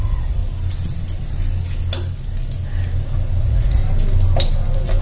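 Whole black peppercorns and green cardamom pods sizzling in hot oil in a metal kadai, with a spatula stirring and clicking against the pan several times. A steady low hum runs underneath.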